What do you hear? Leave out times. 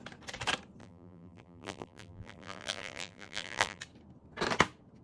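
Plastic clicks, snaps and short scrapes of a Sazer-X Magna Beet DX transforming robot toy being handled, its parts moved and clicked into place at irregular intervals.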